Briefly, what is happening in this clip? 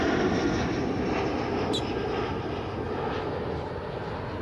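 Airliner engine noise as a plane passes the runway, a steady rushing sound whose tone slowly sweeps up and down as it goes by.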